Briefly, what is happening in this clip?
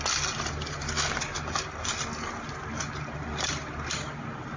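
Light plastic clicks and rattles as a torn Mercedes-Benz 722.6 transmission conductor plate is handled and turned over.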